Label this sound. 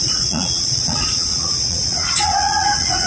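rooster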